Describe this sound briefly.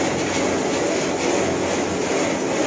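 CSJ-B rubber coarse crusher running together with its draught fan: a loud, steady machine din with a constant low hum and a hiss of moving air, unchanging throughout.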